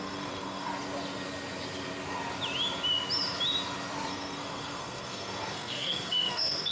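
A wild songbird sings a short phrase of a few clear whistled notes, the same phrase twice about three seconds apart, over a steady high hiss.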